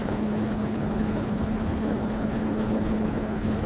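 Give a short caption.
Electric RC hotliner's motor running with a steady hum under heavy wind rush over the onboard microphone.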